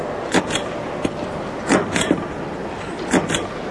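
Short, sharp clacks and knocks from a ticket clerk's hands working at her desk, in groups of two or three about every second and a half, over a faint steady background hum.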